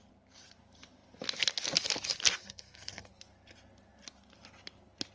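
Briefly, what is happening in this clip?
A white plastic mailing bag being torn open and crinkled by hand, in several long stretches of tearing and rustling with short pauses between.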